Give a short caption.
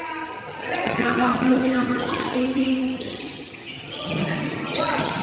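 Basketball game sounds: the ball bouncing and thudding on a concrete court, with a few sharp knocks, under children's voices shouting and calling out.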